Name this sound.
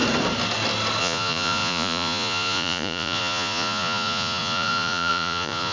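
motor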